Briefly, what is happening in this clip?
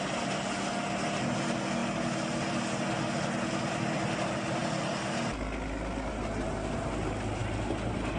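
Diesel engines of a forage harvester and tractors hauling forage wagons, running steadily, with the sound changing abruptly at several cuts.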